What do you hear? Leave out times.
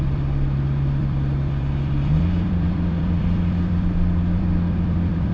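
BMW M5's twin-turbo V8 hybrid drivetrain running under steady cruise as the car drives by on the road, a low, even engine drone.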